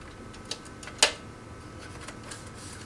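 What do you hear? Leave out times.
Data cables being clipped one by one into the slots of a patch panel's cable form-up guide. There are a few sharp clicks.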